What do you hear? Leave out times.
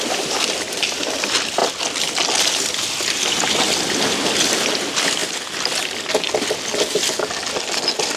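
Small waves breaking and washing over a cobble-and-pebble beach, with stones clicking and rattling throughout.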